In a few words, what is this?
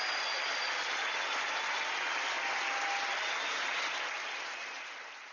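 audience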